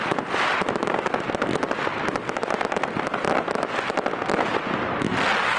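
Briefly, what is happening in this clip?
Fireworks going off.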